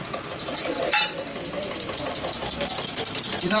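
A metal spoon stirring milky tea in a glass tumbler, clinking rapidly and steadily against the glass, with one sharper clink about a second in.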